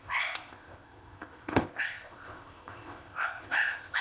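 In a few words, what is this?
dog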